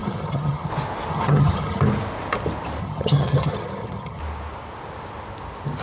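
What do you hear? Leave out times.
A few sharp clicks and light rattles from a strap buckle and the aluminium bike carrier as the strap is fastened to the carrier frame, securing the folded-up carrier against the tailgate.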